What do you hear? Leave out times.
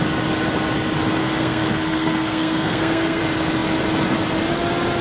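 Electric motor and propeller of a Bixler 3 RC plane whining over wind rush on its onboard camera, its pitch stepping up and down with the throttle.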